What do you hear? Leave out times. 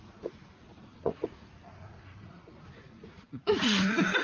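A few faint knocks.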